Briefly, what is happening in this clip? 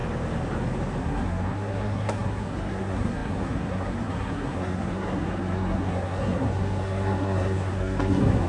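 Heavy diesel engines running steadily.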